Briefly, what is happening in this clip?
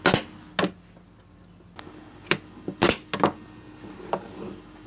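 Sharp wooden knocks of pine boards being set down and fitted against a box on a wooden workbench.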